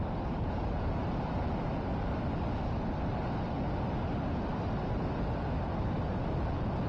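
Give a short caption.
Loud, steady rushing of high floodwater churning out of a concrete dam outlet into the channel below.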